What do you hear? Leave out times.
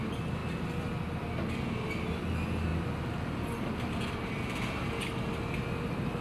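Heavy diesel construction machinery, excavators, running steadily at work, with a thin high whine over the engine drone.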